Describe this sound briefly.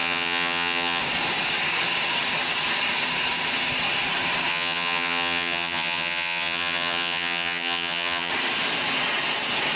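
Airbus A320's jet engines running steadily at low taxi power: an even rush of engine noise.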